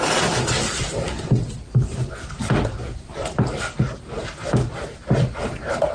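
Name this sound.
stirring spatula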